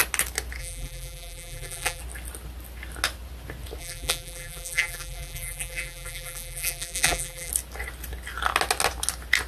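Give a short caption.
Cat chewing a raw quail leg, crunching on the bone in sharp, irregular crunches.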